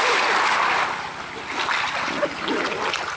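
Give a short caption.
A loud splash into the water of a concrete-lined well.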